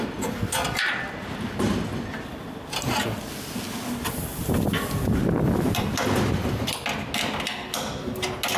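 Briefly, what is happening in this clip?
Wittur Hydra elevator landing door panels sliding along their aluminium sill track, with rumbling runs a few times and many sharp metallic clicks and knocks.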